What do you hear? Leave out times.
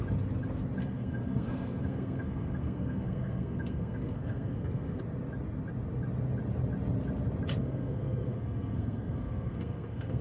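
Road noise heard inside a moving car: a steady low rumble of engine and tyres.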